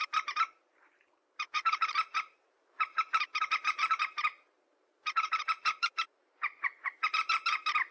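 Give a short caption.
Common moorhen calling.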